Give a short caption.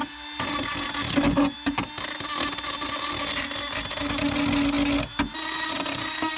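Handheld electric power tool running under load as it cuts the opening for a flush-fit bilge pump in the boat.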